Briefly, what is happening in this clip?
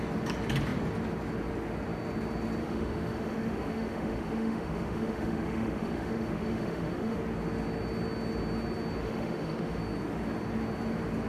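R188 subway car of a 7 train standing in the station, its air-conditioning and onboard equipment humming steadily: a low hum with a faint high whine above it.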